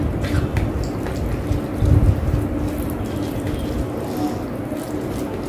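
Fingers mixing rice into chicken curry gravy: soft wet squelches and sticky little clicks, with a dull low thump about two seconds in.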